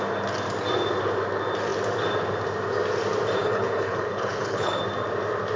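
Automatic vertical form-fill-seal sachet packing machine running steadily: a constant motor hum and mechanical rumble, with short high chirps recurring about every half second as it works.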